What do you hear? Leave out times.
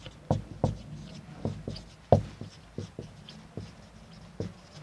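Marker pen writing on a whiteboard: faint, irregular taps and short squeaks of the felt tip as letters are formed.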